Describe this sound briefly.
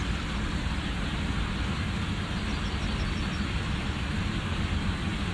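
Airbus A321 jet engines at taxi power, a steady rumble and hiss that does not rise or fall.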